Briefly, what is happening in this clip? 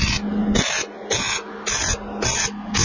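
Wire-feed (MIG) welder arc crackling and hissing as a steel plate is welded onto a car frame rail.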